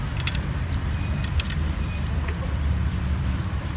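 Cats eating kibble from a metal tray: a few sharp crunches and clicks, the loudest about half a second in, over a steady low rumble.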